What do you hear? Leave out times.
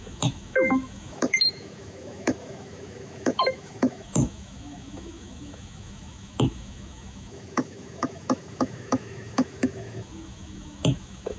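Apple Pencil tip tapping on an iPad's glass screen: about twenty light, sharp taps at irregular spacing, a few of them with a brief ring.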